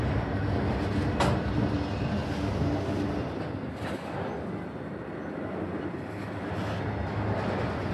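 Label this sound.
freight train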